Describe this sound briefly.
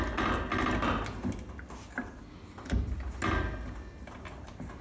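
Fiat 500 L's post jack being cranked down by hand: a fast, steady run of metallic clicks over a low grind from the turning screw, growing louder, as the car is lowered back onto its wheel.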